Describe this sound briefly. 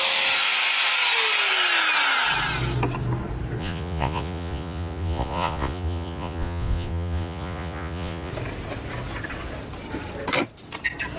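Woodworking power tools at work. A tool's motor runs with a steady whine.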